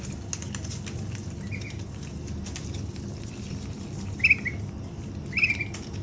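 White ducklings peeping in short high calls, three times, the second and third the loudest, over a running patter of small clicks from duck bills nibbling and dabbling at watermelon flesh held in a hand.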